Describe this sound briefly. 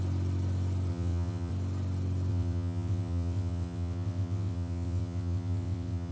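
2004 Polaris Sportsman 600 ATV engine running steadily close by.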